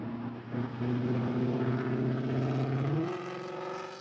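Motor vehicle engine running nearby, a steady hum that rises in pitch about three seconds in as it accelerates.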